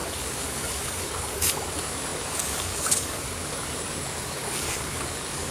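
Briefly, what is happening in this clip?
Shallow forest stream flowing steadily over a sandy bed, an even rush of water.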